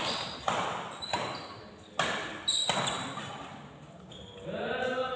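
Badminton rackets striking the shuttlecock in a fast doubles rally, about five sharp hits under a second apart, each followed by a short echo in the hall. Near the end a voice calls out.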